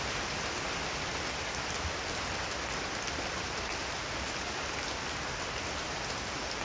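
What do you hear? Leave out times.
Steady rain falling on surfaces, an even wash of drops with no distinct thunderclaps.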